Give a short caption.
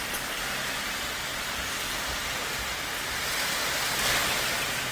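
Steady outdoor background noise.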